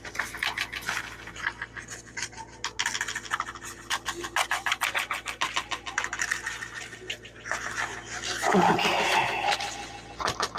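Paper and thin card of a vintage stapled children's book rustling, scratching and crackling as its cover and pages are handled and peeled apart, with a louder stretch about eight and a half seconds in.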